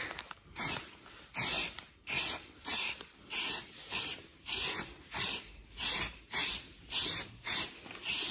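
Aerosol spray-paint can sprayed in about a dozen short, evenly spaced hissing bursts, roughly one and a half a second, as a base coat is dusted onto primed wooden cut-outs.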